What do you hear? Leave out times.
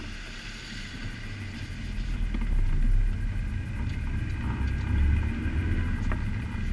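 Car cabin noise while driving on wet streets: a steady low rumble of engine and tyres.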